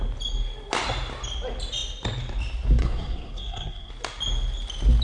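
Badminton doubles rally: rackets striking the shuttlecock about once a second, five sharp hits, with short high squeaks of players' shoes on the court floor between them.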